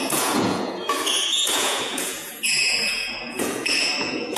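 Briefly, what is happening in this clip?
Badminton rally.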